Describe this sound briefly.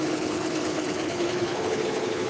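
BAi multi-needle embroidery machine running and stitching, a steady mechanical hum with rapid stitching whose pitch shifts a few times as the machine's speed changes.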